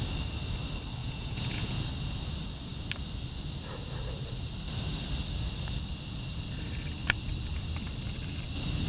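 Steady high-pitched chorus of evening insects in a summer yard, swelling and easing every few seconds over a low rumble, with a few faint clicks near the end.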